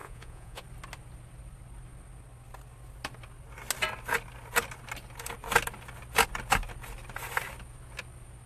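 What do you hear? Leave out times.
Insulated electrical wires being fed by hand through flexible corrugated plastic conduit.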